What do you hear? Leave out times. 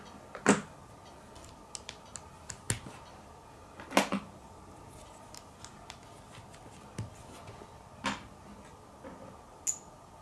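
K'nex plastic rods, connectors and gears clicking and snapping together as they are fitted by hand: scattered sharp clicks.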